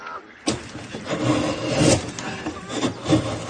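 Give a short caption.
A hand tool working wood.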